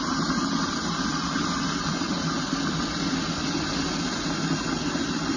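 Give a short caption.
Water from a garden hose nozzle running steadily into a large glass jar of compost mix, filling it with water.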